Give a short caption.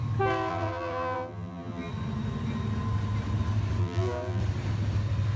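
Diesel freight locomotive horn sounding a series of blasts, some long and some short, over the steady low rumble of the locomotive and its passing wagons.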